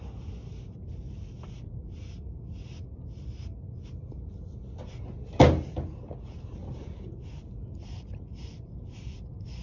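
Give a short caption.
Wooden-backed bristle brush stroked through short hair and beard stubble.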